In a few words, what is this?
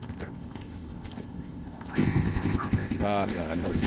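boat engine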